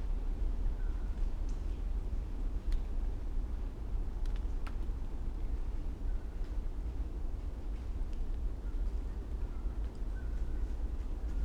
Raindrops from leaves, an owl, footsteps coming close, something´s barking close by - i doubt it´s a dog - could it be a deer?
overnight recording with SD Mixpre II and Lewitt 540s in NOS setup
Mecklenburg-Vorpommern, Deutschland